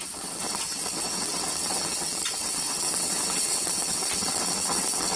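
Vintage methylated-spirit stove burner hissing steadily, growing slowly louder as it comes up to running after priming, with a couple of faint ticks.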